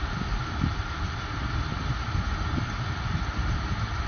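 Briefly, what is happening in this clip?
A car engine idling steadily, a low rumble.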